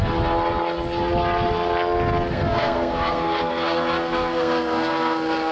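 Propeller aircraft engine running at a steady pitch, with wind rumbling on the microphone during the first half.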